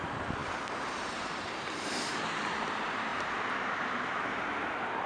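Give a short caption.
Road traffic: cars driving past one after another, their tyre and engine noise swelling and fading several times.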